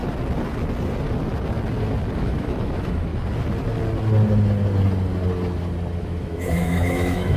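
Wind buffeting the onboard microphone of a Formula Ford race car at speed, with the car's engine note coming through about halfway in. Near the end the note changes suddenly and its pitch climbs steadily as the car accelerates.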